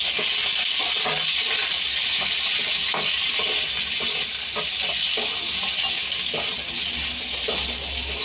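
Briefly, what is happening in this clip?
Sliced onions sizzling in hot oil in a steel kadhai, stirred with a spatula that scrapes and clicks against the pan.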